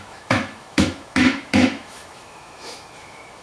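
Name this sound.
screwdriver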